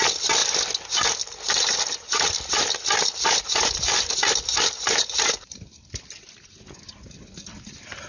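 Live crabs scrabbling against the inside of a metal cooking pot: a fast run of scratchy clicks and scrapes, several a second, that stops about five and a half seconds in.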